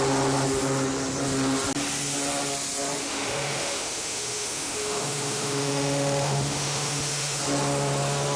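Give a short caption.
Industrial high-pressure washer (250 bar, 7.5 HP) spraying a water jet onto a dump truck's chassis and underbody: a constant hiss of spray over a steady machine drone that dips briefly now and then.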